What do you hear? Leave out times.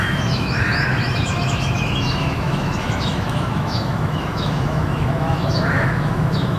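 Several birds calling.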